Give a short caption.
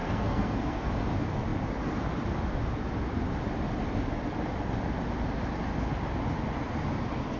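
Busy city street ambience: steady road traffic passing on the street beside the pavement, a continuous low rumble of engines and tyres.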